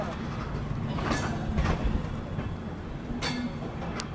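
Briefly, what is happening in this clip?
LHB passenger train coach rolling slowly along a station platform: a steady low rumble and hum with occasional clicks and knocks from the wheels.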